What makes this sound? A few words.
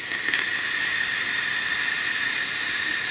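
e-cigarette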